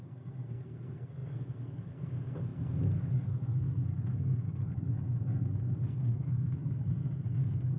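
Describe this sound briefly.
Car driving.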